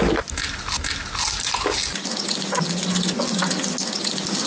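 Close-up eating: bites and wet chewing of chicken nuggets coated in thick hot sauce, heard as small irregular clicks. A deep bass note fades out in the first half second.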